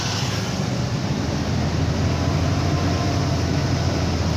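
Scania 113's 11-litre straight-six diesel engine running steadily, heard from inside the cab as the truck is held in gear down a long mountain grade.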